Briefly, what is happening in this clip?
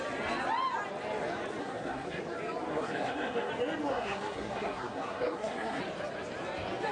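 Crowd of many people talking at once, overlapping chatter at a steady level with no single voice standing out.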